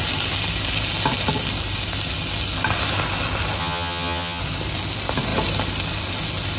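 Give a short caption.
Beef steak sizzling in melted butter in a nonstick frying pan while a metal spoon bastes the butter over it.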